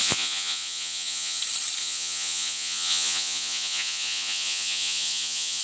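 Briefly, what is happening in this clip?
Barracuda steaks deep-frying in hot oil in a steel pan.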